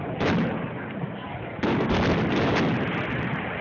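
Aerial fireworks bursting in quick succession: a continuous loud booming rumble, with two sharper bangs about half a second and about two seconds in.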